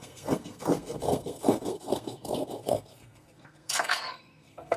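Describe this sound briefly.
Hand scraping of tyre rubber clamped in a vise with a steel blade.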